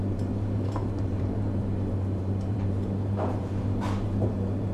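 A steady low machine hum, with a few faint soft touches and rustles as sticks of lemongrass are laid onto fish fillets in a stainless steel pan.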